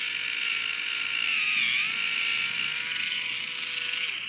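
Handheld electric foot file (callus remover) running with a steady motor whine; its pitch dips briefly about two seconds in, and it switches off near the end.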